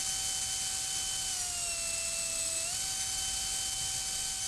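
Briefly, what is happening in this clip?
Electric ducted fan, a shortened Wemotec fan driven by a HET brushless motor, running up on a thrust-test stand.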